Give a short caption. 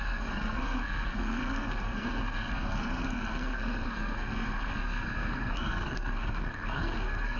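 Brushless electric motors of large RC off-road trucks running hard, their whine rising and falling with the throttle over a constant rush of noise.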